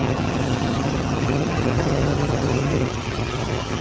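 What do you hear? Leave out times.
Off-road buggy's engine running as it drives.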